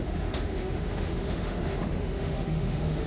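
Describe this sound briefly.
Crowd of train passengers chattering and jostling at a carriage door over a steady low rumble.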